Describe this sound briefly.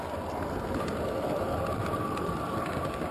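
Three-rail model train running along its track, heard close up from a camera riding on it.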